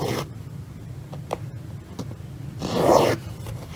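Cotton embroidery floss being pulled through 14-count aida fabric: a short swish at the start and a longer, louder one about three seconds in, with a few faint ticks between.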